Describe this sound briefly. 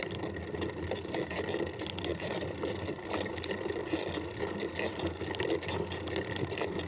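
Wind buffeting the camera microphone and tyre noise from a mountain bike being ridden along a dirt track, a steady rushing noise with frequent sharp clicks and knocks from the bike over the bumps.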